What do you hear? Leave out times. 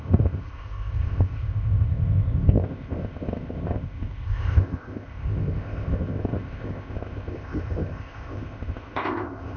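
Bernards W1050C compact wheel loader's diesel engine running as the machine drives, turns and works its loader arm.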